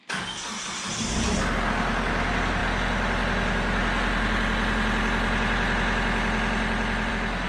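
Kubota LX3310 tractor's three-cylinder diesel engine starting: it cranks and catches within about a second of starting, then settles into a steady, loud idle.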